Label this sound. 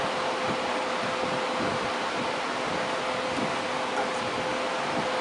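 fan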